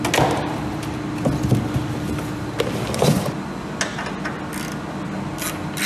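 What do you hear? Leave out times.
Knocks and rattles of a new radiator and intercooler being handled in their cardboard box.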